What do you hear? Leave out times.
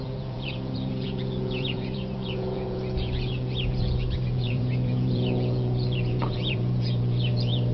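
Many small birds chirping quickly and without a break, short high notes overlapping, over a steady low drone of held tones that shift now and then.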